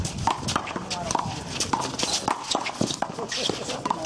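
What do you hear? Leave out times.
One-wall handball rally: a small rubber ball slapping sharply and often off players' hands, the wall and the hard court, with the quick footsteps of players running.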